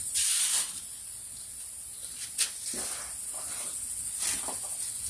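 Potting soil being handled and dropped into a plant pot by hand: a short hissing rustle near the start, with a couple of light clicks and soft rustles after it.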